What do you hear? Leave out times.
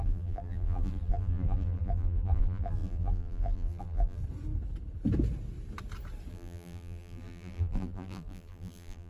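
Car interior road rumble while driving.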